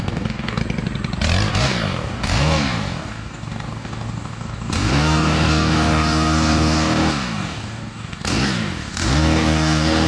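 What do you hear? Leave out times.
Small two-stroke engine of a long-shafted handheld power tool idling.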